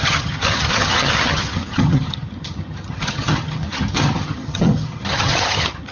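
Crumpled brown kraft packing paper rustling and crinkling in irregular bursts as it is pulled out of a cardboard box by hand, with a single thump about four and a half seconds in.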